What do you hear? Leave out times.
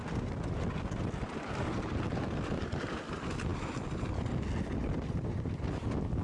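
Strong wind, about 30 knots, buffeting the microphone on a sailboat's deck: a loud, steady, low rumble.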